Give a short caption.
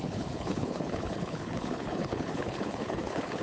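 Petrol rotary lawnmower engine running steadily with the self-propelled drive engaged. The drive shaft spins but the rear wheels don't turn, a drive fault that the owner can't yet place.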